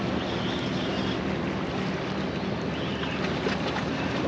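Steady drone of a motorboat engine running out in the pass, over wind and waves washing against the jetty rocks.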